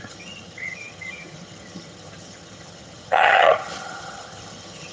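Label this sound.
roe deer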